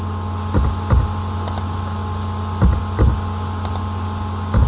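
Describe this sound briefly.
Computer keyboard keys pressed in short groups of two or three.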